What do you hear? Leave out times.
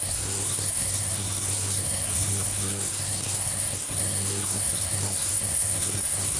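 Motorboat engine running at speed with a steady low drone and a faint high whine.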